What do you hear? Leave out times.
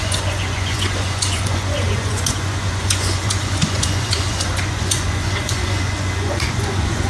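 Forks and spoons clicking and tapping against plates and bowls during a meal, in short irregular clicks, over a steady low hum.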